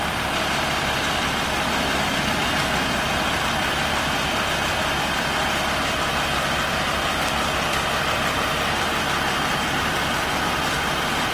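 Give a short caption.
Mack front-loader garbage truck's diesel engine idling steadily.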